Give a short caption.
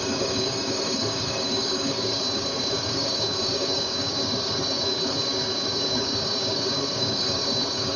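A few knocks and clatters.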